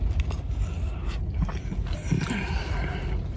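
A person chewing a mouthful of soft rice and chicken, with small wet mouth clicks and a brief louder patch of chewing about two seconds in, over a steady low hum in a car cabin.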